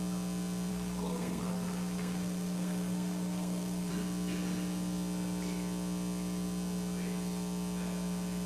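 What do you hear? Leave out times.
Steady electrical mains hum, a constant low tone.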